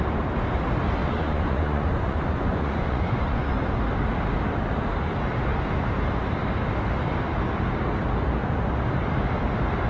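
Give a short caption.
Steady, deep urban rumble of engines and traffic, even in level throughout.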